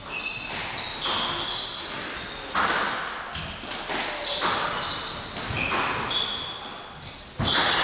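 Squash rally: the ball cracking off racquets and the court walls about once or twice a second, with short high squeaks from shoes on the wooden court floor. The loudest hits come near the end.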